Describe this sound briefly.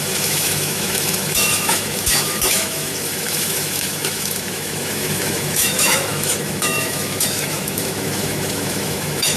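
Sliced onions sizzling in hot oil in a frying pan.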